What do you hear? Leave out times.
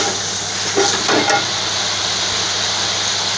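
Chips deep-frying in a commercial electric deep fryer: a steady sizzle of bubbling hot oil.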